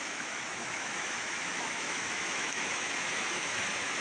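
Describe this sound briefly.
Shallow canyon stream rushing over rocks, a dense steady hiss of water.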